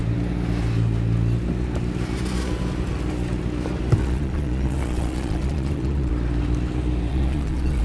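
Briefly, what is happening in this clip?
A steady low mechanical hum.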